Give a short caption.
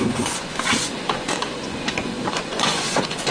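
Thin embossed tin backsplash panel pressed flat against the wall by hand: faint scattered clicks and light taps of the metal.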